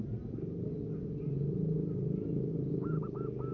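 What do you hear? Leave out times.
Zebra dove cooing in four short bouts of three or four quick notes each, over a steady low rumble.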